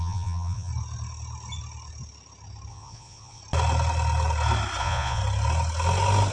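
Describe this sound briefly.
Diesel engines of a JCB 3DX backhoe loader and farm tractors running as the loader works earth into a tractor trolley.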